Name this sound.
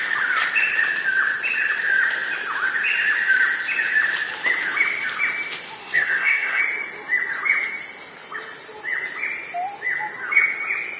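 birds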